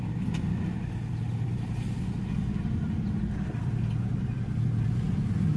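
Vehicle engine running, heard from inside the cab as a steady low hum.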